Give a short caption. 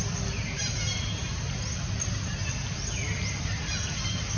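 Birds calling.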